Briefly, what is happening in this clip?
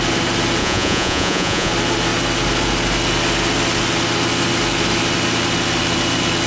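Paramotor's engine and caged propeller running steadily in flight, an even, loud drone with no change in throttle.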